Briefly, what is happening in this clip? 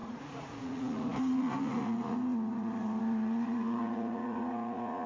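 Small hatchback hill-climb car's engine running hard at high revs.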